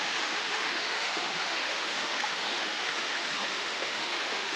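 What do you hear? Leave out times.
A steady rush of water.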